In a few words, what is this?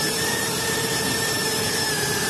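drone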